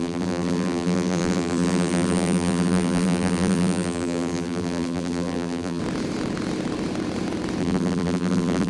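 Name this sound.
truck engine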